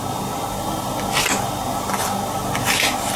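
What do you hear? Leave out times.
Board-game cards being laid down and slid onto piles on a table one at a time: about a dozen light slaps and clicks at irregular intervals.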